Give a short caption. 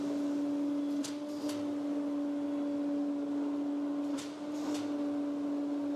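Pillow fiber-filling machine's electric centrifugal blower running steadily with a strong hum and a rush of air, blowing fiber through its hose into a pillow cover. A few sharp ticks sound over it.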